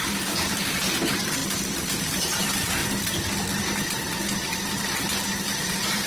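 Automatic cup packing machine running: a steady mechanical whirr and hum with many light clicks from its moving parts, and a few brief louder hissing surges.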